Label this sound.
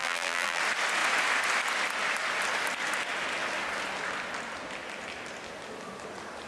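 crowd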